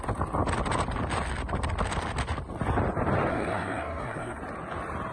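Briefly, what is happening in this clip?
Strong gusting wind buffeting the microphone, the air blast from a glacier avalanche sweeping over the lakeshore.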